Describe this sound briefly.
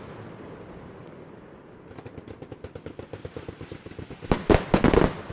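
Fireworks display.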